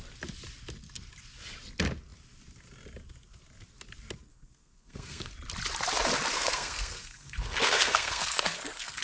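A hooked bass thrashing and splashing at the surface right beside a kayak, in two long bursts in the second half. Earlier there is a single sharp thump.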